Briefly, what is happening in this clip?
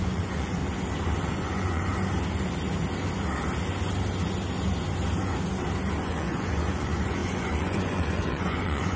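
Brazing torch flame burning steadily on a copper refrigerant line joint, over a steady low machinery hum.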